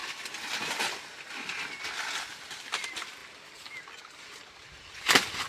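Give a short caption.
Rustling and handling noises.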